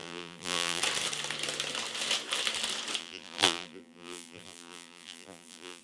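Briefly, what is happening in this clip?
Plastic snack bag crinkling and rustling as it is handled.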